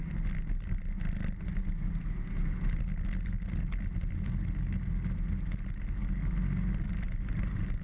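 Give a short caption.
BMW R1200GS motorcycle under way, its boxer-twin engine running steadily at an even level.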